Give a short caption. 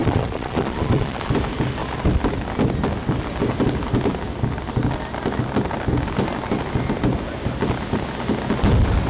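Underwater fireworks bursting at the sea surface in rapid succession: a loud, unbroken run of bangs, thuds and crackling.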